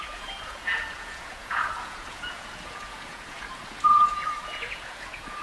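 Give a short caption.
Forest birds singing.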